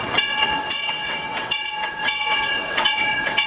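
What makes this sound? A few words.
locomotive bell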